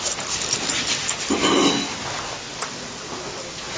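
Classroom room noise during quiet seatwork: scattered small clicks and taps, with one brief louder muffled sound about one and a half seconds in.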